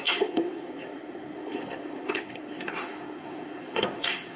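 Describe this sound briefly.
Scattered sharp clicks and knocks from handling a small device and its cable.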